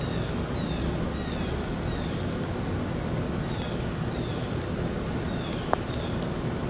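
Small birds chirping over a steady outdoor hiss, with a short falling chirp repeated every second or so and a few higher chirps. A single sharp click comes about six seconds in.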